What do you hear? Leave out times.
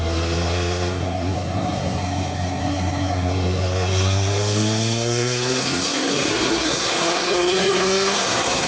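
Turbocharged KA24DET 2.4-litre four-cylinder in a Nissan 240SX running on a chassis dyno.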